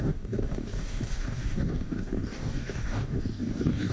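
Steady low rumble with irregular buffeting from wind on the microphone as the small boat drifts on the river.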